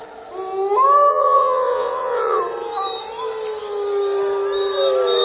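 A pack of wolves howling together: several long, slowly gliding howls overlap from about half a second in and swell louder toward the end, after a brief sharp sound just before.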